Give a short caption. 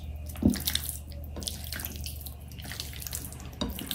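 Raw chicken being squeezed and turned by hand in a wet spice marinade: irregular squelching and slapping of wet meat, over a low steady hum.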